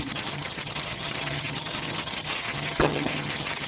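Daytime ground firework (a smoke effect set on the field) firing, with one sharp bang about three seconds in over a steady hiss.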